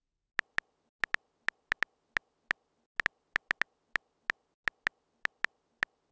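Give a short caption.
Phone keyboard key-tap clicks of a texting app.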